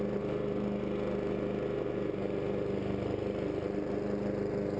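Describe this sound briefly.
Honda walk-behind lawn mower's single-cylinder four-stroke engine running at a steady speed while the mower is pushed across the lawn, cutting grass.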